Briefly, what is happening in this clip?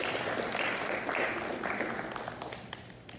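Audience applauding.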